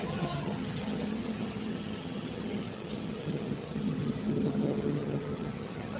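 Construction machinery running with a steady two-pitched hum, and a single sharp knock just after the start.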